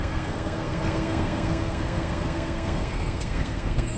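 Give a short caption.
Lamborghini race car's V10 engine at full throttle, heard from inside the cockpit. It pulls up through the gears with a climbing pitch that drops at each upshift.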